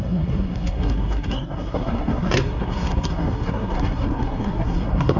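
A fishing boat's engine running steadily with a low hum, with a few brief knocks and clicks on deck as a freshly landed fish is handled.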